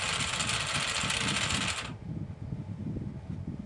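Brushed DC motor driving an 8:1 reduction gearbox of 3D-printed plastic spur gears, running with a loud whir and gear noise. It cuts off suddenly about two seconds in, and a lower rumble carries on after it.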